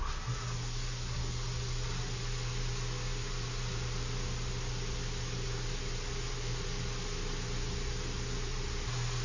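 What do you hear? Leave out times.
CNC machining center boring the lower seal surface of an aluminum LS block.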